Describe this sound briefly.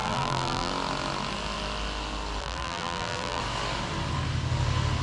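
Handheld electric vibrating massager running steadily as it is pressed into the shoulders, a buzzing hum whose note shifts a couple of times as the pressure changes.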